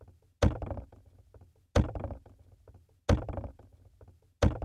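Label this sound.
water bottle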